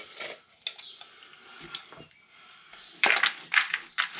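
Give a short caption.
Hands mixing a plastic bucket of barbel bait (pellets, hempseed and dog-food kibble).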